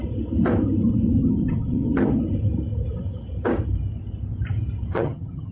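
Car windshield wipers sweeping in the rain, one swish about every second and a half, over the low, steady rumble of the car driving.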